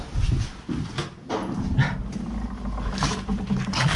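Footsteps going down a staircase, a few separate knocks, with rustling from clothing and the handheld camera, and a faint steady low hum under them.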